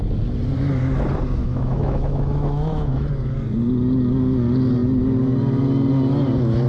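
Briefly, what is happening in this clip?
Off-road race vehicles' engines revving hard as they pass and pull away down a dirt track, the pitch climbing and dropping again and again through gear changes.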